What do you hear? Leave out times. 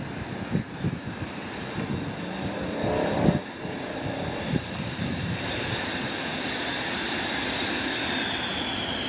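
Jet engines of a Boeing KC-135R Stratotanker on approach.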